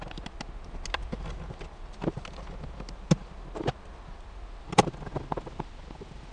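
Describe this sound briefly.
Irregular light clicks and taps of a screwdriver and crimped wire terminals as the cables are screwed down to an EV charger's terminal block, over a steady low hum.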